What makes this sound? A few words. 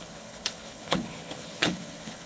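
trading cards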